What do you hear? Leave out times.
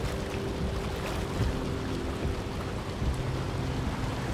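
Steady wash of wind and rain noise with river water lapping at the rocky bank.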